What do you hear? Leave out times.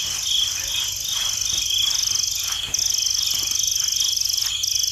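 Night chorus of crickets.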